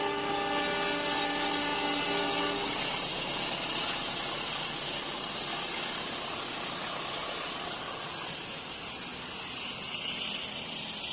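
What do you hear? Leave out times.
Wet-road traffic noise of motorcycles and cars, with a diesel-hauled passenger train passing on the track behind.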